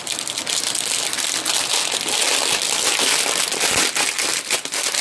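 Clear plastic bags of diamond painting drills crinkling as they are handled, with one sharper click about four seconds in.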